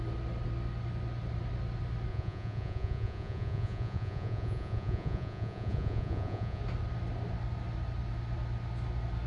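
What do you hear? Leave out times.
Inside a Taichung MRT Green Line metro car as it pulls away from a station and runs along the elevated track: a steady loud low hum throughout.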